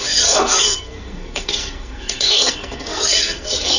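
Metal spatula scraping around the inside of a metal kadai to spread hot mustard oil, about one scraping stroke a second with a few light clinks of metal on metal.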